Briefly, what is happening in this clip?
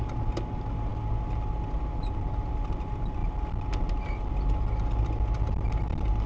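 Off-road vehicle's engine and drivetrain running steadily while driving over a rough, snowy dirt track, heard through a mounted camera as a continuous low rumble. Scattered knocks and rattles come from the bumps, and a thin steady whine runs underneath.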